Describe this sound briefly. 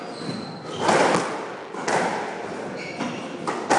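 Squash ball being hit in a rally: sharp racket strikes and ball smacks off the court walls, each with a short echo.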